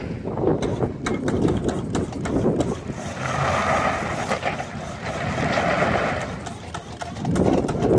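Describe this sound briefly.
A vehicle's engine running and swelling in revs under load while a stuck pickup is being recovered, with wind rumbling and crackling on the microphone.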